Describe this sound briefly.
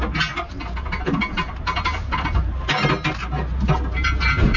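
Steady low rumble of a heavy-vehicle engine running, with scattered metallic knocks and clanks from work at a semi-trailer's wheel.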